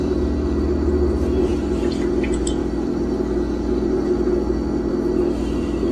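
Steady low hum of room tone, with a few brief faint high squeaks about two seconds in.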